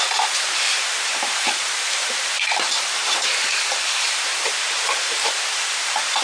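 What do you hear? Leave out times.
Metal pots, dishes and utensils clinking and scraping in several short clusters.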